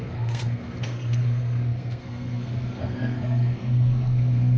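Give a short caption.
A motor vehicle's engine running close by.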